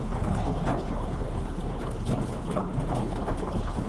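Steady rumbling wash aboard a small fiberglass fishing boat: the boat's engine running and water moving along the hull, with no single event standing out.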